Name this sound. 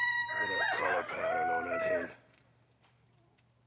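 rooster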